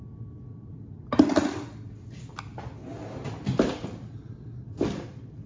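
A few separate knocks and clatters of a knife and watermelon pieces being handled and set down on a kitchen countertop, the loudest about a second in, over a low steady hum.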